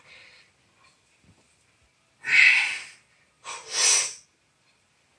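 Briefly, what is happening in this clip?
A lifter's forceful, hissing exhales while pressing a heavy barbell set on the bench.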